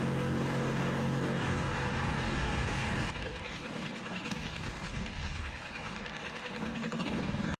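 Small outboard motor on a one-person skiff running steadily under way, a loud, even hum. About three seconds in it becomes quieter and rougher.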